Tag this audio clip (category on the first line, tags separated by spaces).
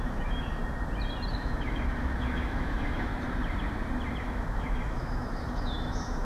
Soundscapes > Nature
nature sound-installation raspberry-pi weather-data alice-holt-forest soundscape Dendrophone natural-soundscape phenological-recording artistic-intervention modified-soundscape data-to-sound field-recording